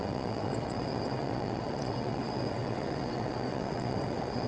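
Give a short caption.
Steady, high-pitched chorus of night insects, unbroken throughout, over a low, even background hiss.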